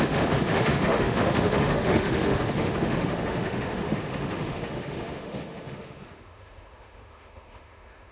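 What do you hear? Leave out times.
NSW 38 class 4-6-2 steam locomotive 3801 working hard as it passes.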